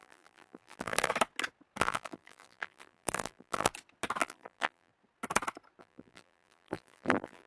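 Chisel breaking out the waste wood between circular-saw kerfs in a thick wooden blank: a dozen or so sharp cracks and knocks at irregular intervals, about one or two a second, as chunks split away.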